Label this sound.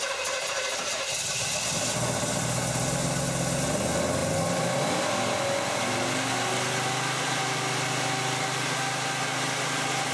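car engine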